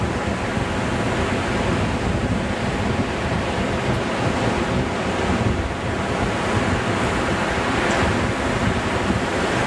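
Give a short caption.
Gulf of Mexico surf breaking on a beach, with wind buffeting the camcorder microphone in a steady rushing noise.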